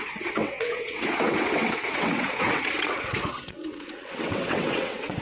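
Leaves rustling and hands and feet scraping on mango bark and branches as a man climbs the tree, with many small irregular clicks and crackles.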